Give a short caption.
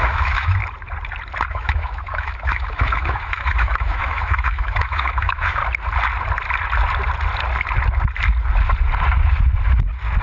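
Water rushing and splashing over a surfboard, picked up by a board-mounted action camera, with a heavy rumble of wind buffeting its microphone.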